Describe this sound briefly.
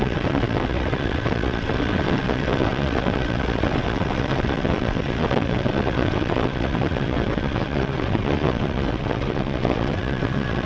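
Honda Hornet 900's inline-four engine running steadily while riding, under a constant rush of wind on the microphone.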